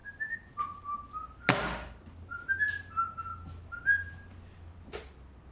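A person whistling a short tune, a series of held notes stepping up and down, with a loud sharp thump nearly two seconds in and a few light clicks later.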